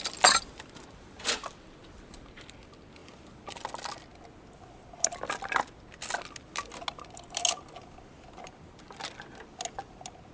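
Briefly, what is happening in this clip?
Steel chains and hooks clinking and jangling as chain hooks are fitted onto a crane scale's hook.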